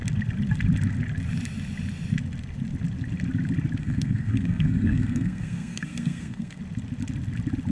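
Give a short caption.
Underwater sound of a scuba dive: a steady low rumble of water on the camera.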